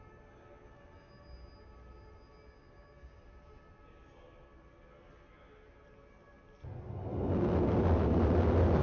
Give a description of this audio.
(Tunnel, Pipe structure, Monday, binaurals)